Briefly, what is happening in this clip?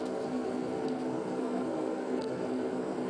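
Bombardier Q400's Pratt & Whitney PW150A turboprop engines and propellers droning steadily, heard from inside the passenger cabin, a constant hum of several low tones over a broad rush.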